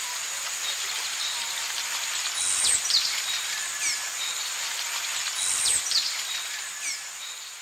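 Forest ambience: a steady high-pitched insect drone with short, descending bird whistles that recur about every three seconds, fading out near the end.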